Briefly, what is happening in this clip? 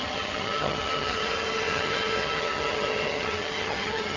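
Small round robot vacuum running over a tile floor: a steady motor whir with a constant hum.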